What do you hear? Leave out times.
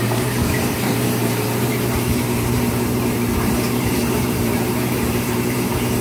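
Reef aquarium equipment running.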